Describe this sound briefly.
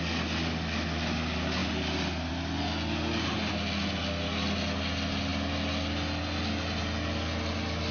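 Engine of a Lebanon silage processor running under load as it chops corn and blows silage through its spout into a wagon: a steady loud drone whose pitch wavers slightly, with a rushing hiss of the chopper and blower over it.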